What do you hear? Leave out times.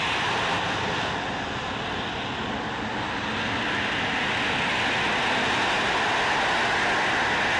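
A Harrier jump jet's Rolls-Royce Pegasus vectored-thrust turbofan running loudly as the jet hovers.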